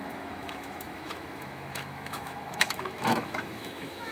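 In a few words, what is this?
engine hum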